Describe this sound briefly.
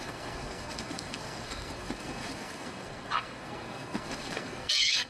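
Seagulls calling in short, sharp cries.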